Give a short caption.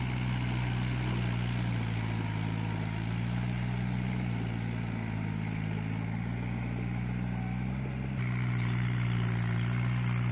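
Kubota compact tractor's diesel engine running steadily under load while its rotary tiller churns a muddy paddy field.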